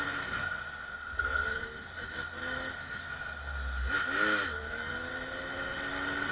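Small two-stroke engine of a motorized bicycle running hard under way, its pitch rising and falling, with a quick blip of revs up and down about four seconds in. Wind buffets the microphone with a low rumble.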